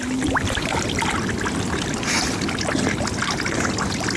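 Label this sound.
water splashing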